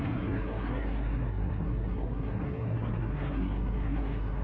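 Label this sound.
aircraft engine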